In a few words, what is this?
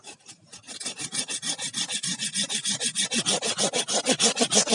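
hand saw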